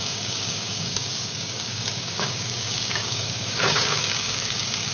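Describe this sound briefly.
Ground beef sizzling as it browns in hot oil with onion and garlic in an aluminum stockpot, with a few sharp knocks against the pot.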